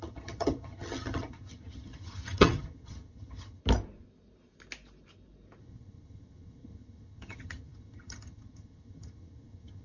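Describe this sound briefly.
Kitchen handling sounds of sliced sandwich bread on a wooden board.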